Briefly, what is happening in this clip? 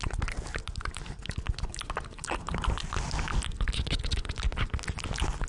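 Close-up wordless mouth sounds made with the lips pressed against a foam-covered microphone: a dense, irregular run of wet clicks and smacks, with low thumps of the mouth on the mic.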